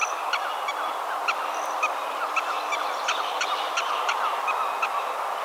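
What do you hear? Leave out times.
Black-tailed prairie dogs barking across the colony: a continual run of short, sharp chirp-like calls over a steady hiss.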